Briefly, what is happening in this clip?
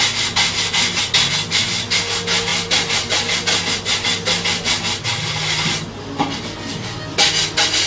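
Hand sanding of a carved wooden panel.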